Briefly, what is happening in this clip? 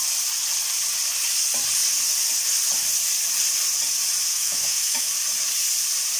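Chopped onion and tomato sizzling in hot oil in a stainless steel kadai, a steady frying hiss, while a wooden spatula stirs with light scrapes and taps against the pan.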